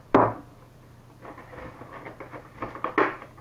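Hot sauce bottles and their black plastic clamshell tray being handled. There is a sharp knock near the start, quiet rustling and handling after it, and another sharp click near the end.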